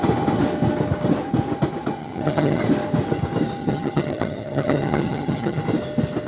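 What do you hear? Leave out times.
KRL Commuter Line electric train passing close by, its wheels clattering over the rail joints.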